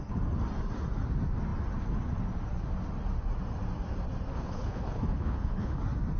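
Road traffic on a busy roundabout: a loud, steady rumble of cars and lorries going by.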